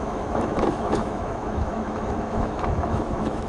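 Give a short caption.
Wind rushing over the microphone and the fat tyres of a Juiced Scrambler electric bike rolling on asphalt at speed: a steady low rumble with a few light ticks.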